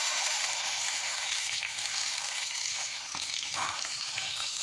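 Liver-and-mince patties sizzling in hot oil in a frying pan: a steady hiss with a few small crackles and clicks.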